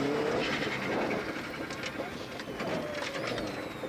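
Rally car's engine heard from inside the cabin, running low and fading as the car slows for a hairpin.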